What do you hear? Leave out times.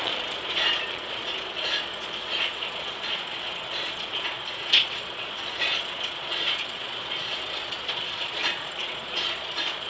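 Ratcheting setworks on an antique circular sawmill's carriage, clicking irregularly as the sawyer works the lever to set the next board, over the steady run of the mill.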